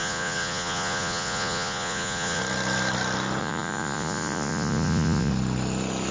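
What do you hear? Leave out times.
Skid steer engine running steadily at an even pitch.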